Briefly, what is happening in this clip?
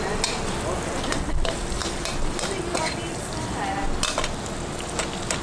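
Food sizzling in oil in a wok while a metal spatula stirs and scrapes it, with repeated sharp clanks of steel on the wok.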